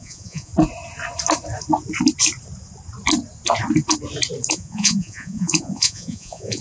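Baby macaque chewing small food scraps: irregular sharp crunching clicks, several close together at times, over a steady high hiss.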